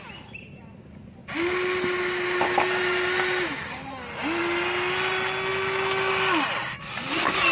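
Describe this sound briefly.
Small electric motors of a remote-control toy excavator whining in stops and starts, the pitch dipping and rising as each motor spins up and slows while the arm and bucket move.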